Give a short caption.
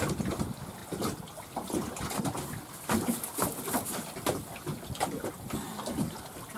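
Gusty wind buffeting the microphone on a small open boat, an uneven rumble broken by short knocks.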